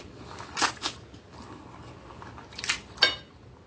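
A few sharp clinks of a metal fork and knife against a plate as spaghetti is twirled up and eaten; the last clink rings briefly.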